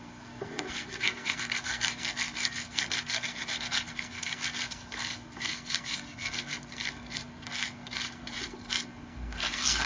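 Stone hand roller (metlapil) grinding on a stone metate: quick, repeated rasping stone-on-stone strokes that start about half a second in and get heavier near the end.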